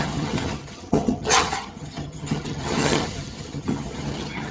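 Cardboard shipping box being handled and its flaps pulled open, with rustling and scraping of the cardboard and a couple of sharper knocks about a second in.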